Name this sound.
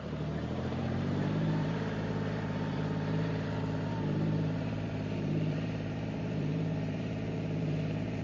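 tractor engine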